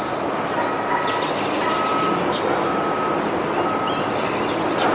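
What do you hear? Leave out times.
Woodland ambience: scattered short bird chirps over a steady background rush.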